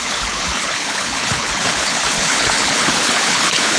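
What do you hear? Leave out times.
Steady rushing noise that slowly grows louder, with a few faint clicks.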